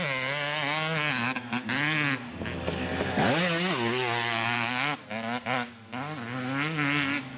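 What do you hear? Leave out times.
Dirt bike engines revving up and falling back again and again as the throttle is worked around a motocross track, with a few brief drops where the throttle is shut off.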